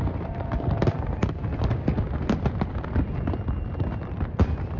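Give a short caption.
Fireworks show: a continuous barrage of aerial shell bursts, many sharp bangs close together over a steady rumble, with no let-up.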